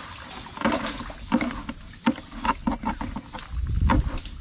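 Insects trilling steadily at a high pitch, with irregular light clicks and knocks from food preparation over it.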